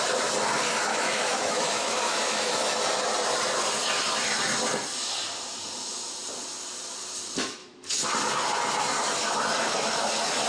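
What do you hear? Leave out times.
CNC plasma cutter torch cutting 14-gauge steel sheet: a loud, steady hiss of the arc and its cutting air.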